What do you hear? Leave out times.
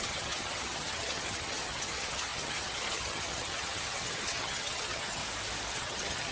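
Steady rain falling and splashing on a wet surface: a dense, even hiss of many drops that does not let up.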